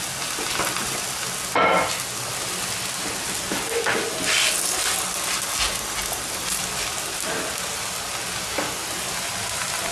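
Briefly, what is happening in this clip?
Millet-and-vegetable paratha sizzling steadily on a hot, ghee-greased tava, just laid on the griddle.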